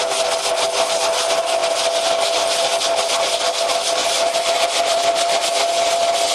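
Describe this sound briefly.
Hazelnut thresher (patoz) running, its red suction hose drawing harvested hazelnuts out of the pile with a continuous dense rattle over a steady machine whine.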